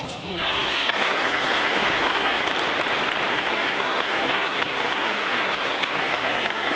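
An audience applauding, starting about half a second in and keeping up steadily.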